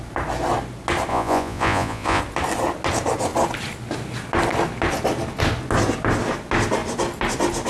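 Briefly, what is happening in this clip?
Chalk writing on a chalkboard: a quick run of short taps and scratches as capital letters are stroked out.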